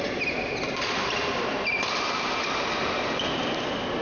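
Badminton rally: a racket strikes the shuttlecock about a second in and again a second later, with short high squeaks from court shoes on the floor, in a large echoing hall.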